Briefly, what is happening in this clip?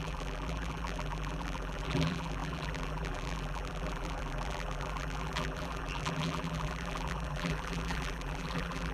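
Dennis side-loader garbage truck's diesel engine running steadily while its hydraulic lifting arm picks up and tips wheelie bins, with a couple of knocks.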